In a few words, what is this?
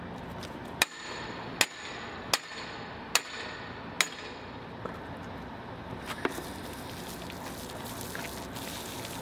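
hammer union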